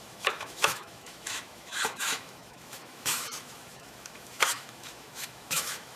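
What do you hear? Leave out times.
Irregular short rubbing and scraping sounds as a hand shifts and lines up pine furring strips on cardboard at a freshly glued joint.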